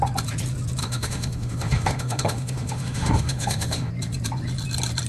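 Garlic salt shaken from a plastic shaker: a faint, rapid, scratchy rattle of grains, with a couple of soft knocks, over a steady low hum.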